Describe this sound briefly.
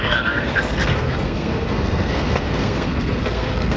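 Freight diesel locomotives passing at close range, engines running as they pull, with wheels clicking over the rail joints.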